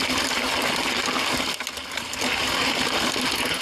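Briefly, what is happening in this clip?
Mountain bike riding over rocky dirt singletrack, heard from a camera riding with it: tyres crunching over gravel and stones, with the bike rattling and knocking irregularly over the rough ground and a steady low hum underneath.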